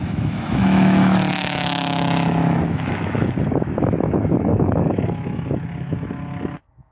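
Rally car passing at speed on a gravel stage, its engine loudest about a second in and its note dropping as it goes by, with a dense crackle of gravel under the tyres. Near the end the sound cuts abruptly to a much quieter, distant car.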